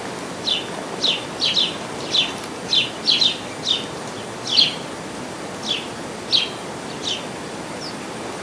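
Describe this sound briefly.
Sparrows and finches chirping.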